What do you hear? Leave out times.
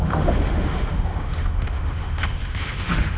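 Low steady rumble of water and air around a fishing kayak.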